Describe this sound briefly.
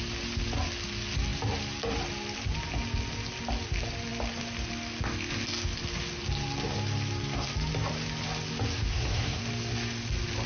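Canned corned beef and sliced onions sizzling in a frying pan, with a wooden spatula stirring and scraping the mix and now and then knocking sharply against the pan.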